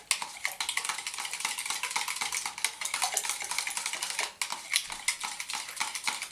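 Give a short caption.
A metal utensil beating eggs, oil and liquid in a plastic measuring jug: rapid, continuous clicking and scraping against the jug's sides.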